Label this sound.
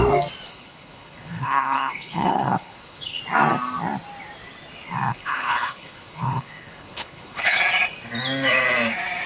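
animal calls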